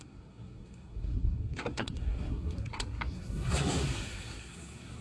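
A cast with a baitcasting reel carrying a lipless crankbait: a few sharp clicks of tackle being handled, then, about four seconds in, the reel's spool whirs as the line pays out, the whir falling in pitch. A steady low rumble runs underneath.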